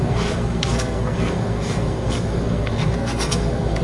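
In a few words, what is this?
file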